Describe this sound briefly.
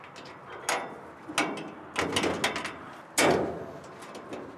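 Sheet-metal access panels of an Onan generator enclosure being unfastened and lifted off: a string of metallic clicks and knocks.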